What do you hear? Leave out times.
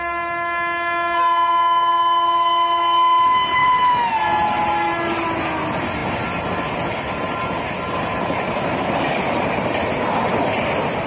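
Electric locomotive horn of a push-pull Rajdhani Express sounding a long multi-tone blast as the train approaches at speed.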